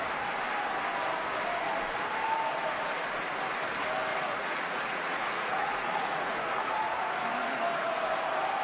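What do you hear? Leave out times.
Large opera-house audience applauding in a sustained, steady ovation, with scattered voices calling out from the crowd.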